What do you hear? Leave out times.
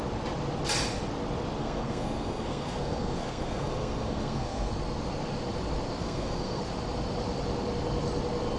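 Interior of a Hong Kong Light Rail Phase 5 light rail vehicle on the move.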